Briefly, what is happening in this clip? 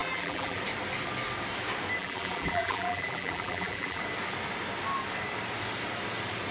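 Laser cutting machine and its feeding equipment running.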